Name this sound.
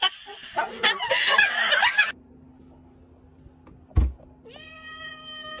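cat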